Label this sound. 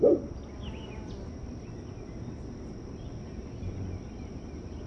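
dog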